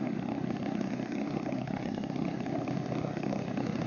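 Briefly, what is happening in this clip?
Engine of a giant 45%-scale Decathlon RC airplane running at low throttle on the runway.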